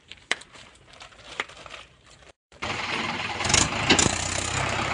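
A few faint clicks, then, after a brief dropout about three seconds in, a tractor's diesel engine running steadily with a low rumble and some clatter.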